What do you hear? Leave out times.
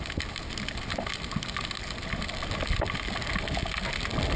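Underwater sound heard through an action-camera housing.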